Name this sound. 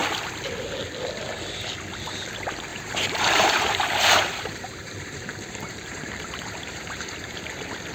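fish splashing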